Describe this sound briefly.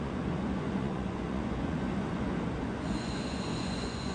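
KiHa 40 diesel railcar rolling in and braking to a stop, with three bouts of high squealing from the wheels and brakes. After it stops, its diesel engine settles into a steady low idle.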